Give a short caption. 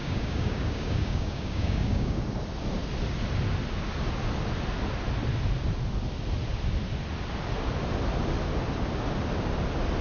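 Wind buffeting a helmet-mounted action camera's microphone.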